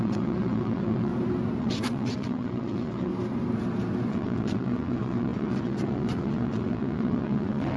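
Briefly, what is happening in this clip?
Steady drone of an air blower from the ventilation and fresh-air setup used while chemically stripping a tub.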